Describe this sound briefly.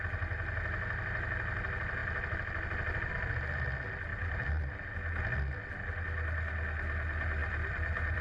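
Classic motorcycle engines idling and running at low speed close by: a loud, steady rumble that swells and eases as bikes move.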